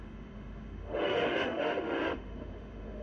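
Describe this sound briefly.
Handheld fetal Doppler monitor's loudspeaker giving bursts of scraping noise as the probe is moved over the gel on the pregnant belly.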